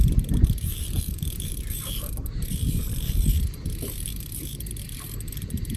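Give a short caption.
Spinning reel being cranked, winding in a sabiki rig with horse mackerel on the hooks, its gears giving soft repeated clicks over a steady low rumble of wind on the microphone.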